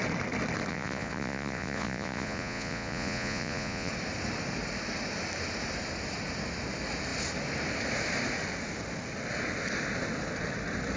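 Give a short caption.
Weco Potzblitz fountain battery burning.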